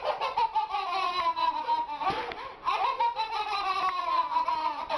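Babies belly-laughing in two long fits of rapid pulsing laughs, each about two seconds long with the pitch sliding slowly down, split by a short pause a little over two seconds in.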